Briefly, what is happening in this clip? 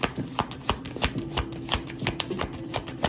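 A deck of tarot cards being shuffled by hand.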